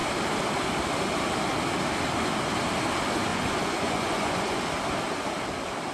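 Muddy rain floodwater rushing and churning down a concrete channel and over its walls, a steady rush of water that fades away near the end.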